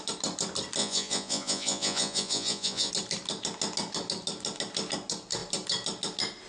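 A metal fork whisking egg whites in a ceramic bowl: rapid, even clinks of the fork against the bowl, about eight a second, stopping shortly before the end.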